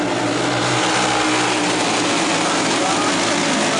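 A pack of racing karts running together around a dirt oval, their many engines blending into a steady, loud drone under throttle.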